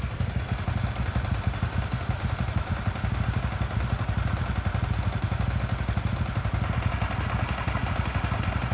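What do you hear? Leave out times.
Warmed-up single-cylinder 150cc-class motorcycle engine idling steadily and smoothly.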